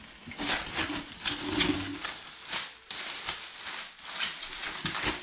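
Thick large-bubble plastic bubble wrap crinkling and rustling as it is folded and pushed into a cardboard box, with irregular crackles and scuffs against the cardboard.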